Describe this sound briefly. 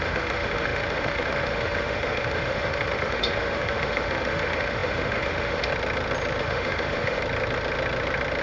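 A vehicle engine idling steadily, with a steady hum that holds throughout.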